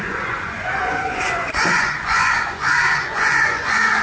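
A crow cawing repeatedly, about seven harsh caws at roughly two a second.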